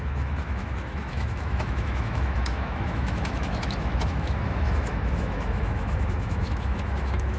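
A gloved hand rubbing and sanding the last of a sticker off a vehicle's painted front fender: a steady scratchy rubbing noise with scattered small clicks, over a low steady hum.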